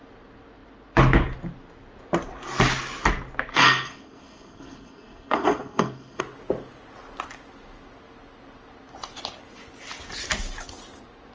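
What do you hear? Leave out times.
Aluminium poker chip case handled on a table.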